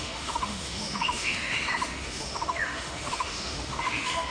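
Birds calling in the trees: a short stuttering call of a few quick notes, repeated over and over, with fainter chirps above it.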